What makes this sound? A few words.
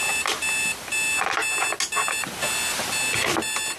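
phone alarm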